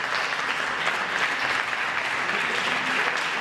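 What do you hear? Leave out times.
Audience applauding, a steady, sustained clapping that does not fade.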